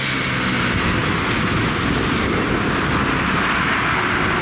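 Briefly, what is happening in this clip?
Road traffic with ambulances on emergency runs passing.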